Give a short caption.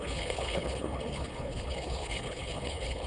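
Steady rumble of a bicycle being ridden along a city street, heard from a camera mounted on the bike: tyre and road noise with wind on the microphone, and a couple of brief knocks from bumps.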